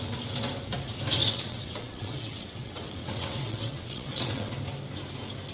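Distilled water being poured over lentils in a strainer, running and dripping through as they are rinsed. A low steady hum sits underneath.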